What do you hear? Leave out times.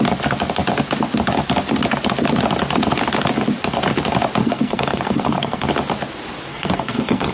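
Steady, fast typing on a Varmilo Minilo75 mechanical keyboard fitted with Kailh Prestige silent (low-noise) switches: a dense run of key strokes.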